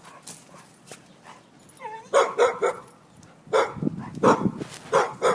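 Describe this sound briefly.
Dogs barking in quick bursts of several sharp barks, again and again, as they play-fight.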